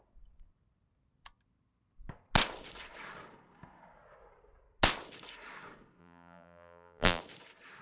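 Three suppressed shots from a 10.5-inch 5.56 AR-15 fitted with a home-built Form 1 suppressor, about two and a half then two seconds apart. Each crack is followed by a long rolling echo that fades out, and there is a faint click a second or so before the first shot.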